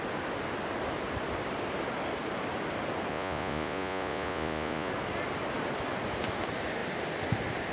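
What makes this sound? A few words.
river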